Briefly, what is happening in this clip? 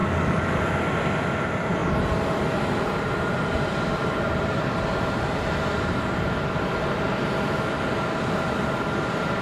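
Jet engines of a twin-engine Airbus A330 airliner running, heard as a steady rush of noise with a constant high whine over it, as the plane lines up and begins its takeoff roll on a wet runway.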